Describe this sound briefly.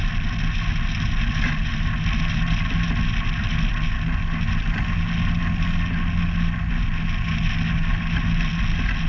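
ATV engine running steadily while riding along a gravel road, its pitch holding even.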